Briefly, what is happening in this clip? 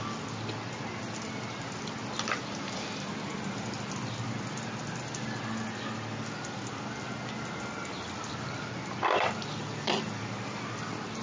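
Oscillating lawn sprinkler spraying water onto wet pavement: a steady hiss of falling spray.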